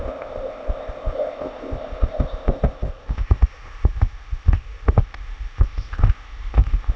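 Underwater hum with low thumps, then water splashing and sloshing against a GoPro's housing as it breaks the surface of the pool: sharp, irregular slaps of water that come thick and fast from about two and a half seconds in.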